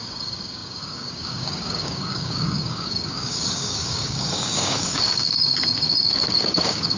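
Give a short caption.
A steady high insect chorus trilling without a break.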